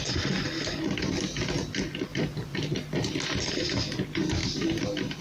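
Lock pick raking in the keyway of a brass pin-tumbler lock cylinder: rapid, irregular metal clicks and scratches as the rake runs over the pins under very light tension.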